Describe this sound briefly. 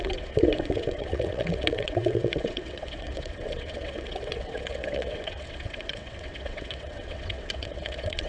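Underwater ambient noise: a low steady rumble with faint crackling.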